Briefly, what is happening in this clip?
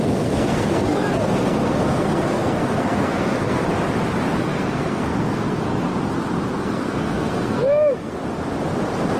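Ocean surf breaking and washing up the beach in slow swells, with wind on the microphone.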